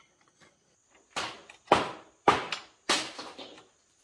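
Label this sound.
tool strikes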